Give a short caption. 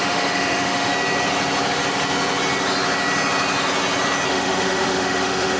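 Standby diesel generator set running steadily off-load, a loud even engine drone with a steady high whine on top; it is up to voltage and frequency (417 V, 50 Hz) but supplying no power.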